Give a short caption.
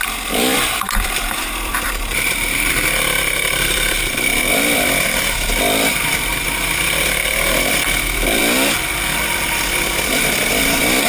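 Dirt bike engine revving up and down as it is ridden at low speed.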